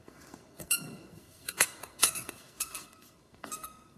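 Squeaker inside a plush lamb dog toy being squeezed, about five short high squeaks in quick bursts spread over the few seconds.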